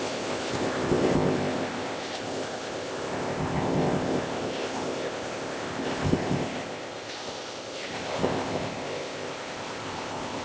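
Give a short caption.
Heavy storm surf breaking and surging, with wind.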